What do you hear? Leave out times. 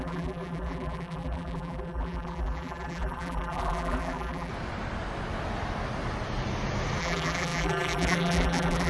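Road vehicle in motion, heard from inside the cab: steady engine hum and tyre and road noise on asphalt.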